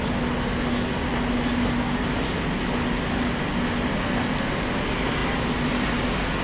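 Steady road-vehicle rumble with a constant low hum.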